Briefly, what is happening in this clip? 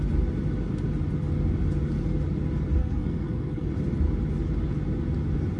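Cabin noise of a Boeing 737-800 taxiing, heard inside the cabin: the CFM56-7B engines' steady rumble at low taxi power, with a steady hum running through it.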